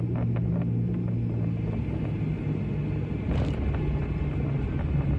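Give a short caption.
Cabin noise of an ATR 42-600 turboprop airliner landing: the steady low drone of the propellers and Pratt & Whitney PW127 engines.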